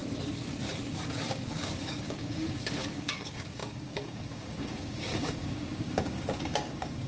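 Chicken broth at a rolling boil in an aluminium pot on a gas burner: steady bubbling with scattered small pops.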